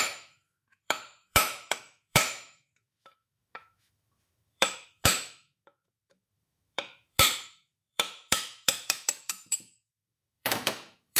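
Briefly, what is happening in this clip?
Hammer tapping, each strike sharp with a brief metallic ring, knocking the round metal sight-ring out of an old William Hunt spirit level's wooden body. About two dozen irregular taps, mostly single.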